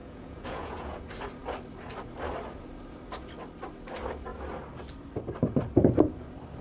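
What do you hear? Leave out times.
Ceramic floor tile being set: irregular knocks, clicks and scraping as a large tile is worked into adhesive with a suction-cup lifter and plastic levelling clips.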